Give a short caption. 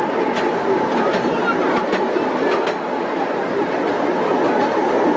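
Miniature park train running along its small-gauge track: a steady rumble of wheels on rail, with frequent sharp clicks as the wheels pass over the rail joints.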